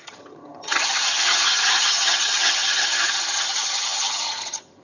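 Cordless electric ratchet running steadily for about four seconds, backing out an oil pan bolt on an engine block. It starts about a second in and stops abruptly near the end.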